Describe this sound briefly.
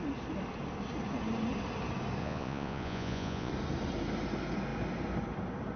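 Road traffic noise.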